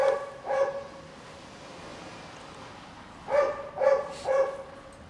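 A dog barking out of sight: two short barks, a pause of a few seconds, then three more in quick succession.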